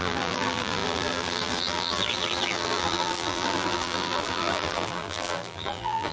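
Small step-through motorcycle running as it rides up and pulls to a stop, its sound dropping away shortly before the end. A bird chirps briefly about two seconds in.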